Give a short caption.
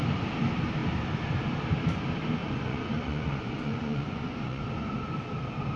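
Interior running noise of a Hannover TW6000 light-rail car under way: a steady low rumble of wheels on rails. A faint whine rises and falls in pitch a few times.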